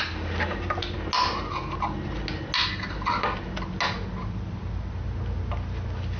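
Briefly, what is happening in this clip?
Scattered clinks and knocks of metal parts and a screwdriver being handled on a motorcycle engine's cylinder head as the valve cover is lifted off and the rubber gasket is worked free.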